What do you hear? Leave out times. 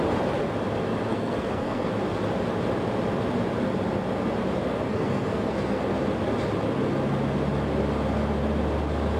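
Boeing 737 engine noise during an engine start: a steady rumble and rush that comes in suddenly.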